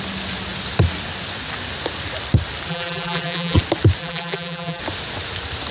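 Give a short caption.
Steady rain falling, an even hiss, with louder single drops plopping a dozen or more times at irregular intervals.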